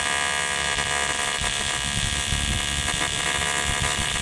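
AC TIG welding arc on aluminum from a YesWelder TIG 250P AC/DC, a steady buzz with a hiss that holds without a break.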